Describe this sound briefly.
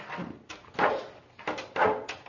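Aviation snips cutting along the edge of a white ABS plastic armor piece.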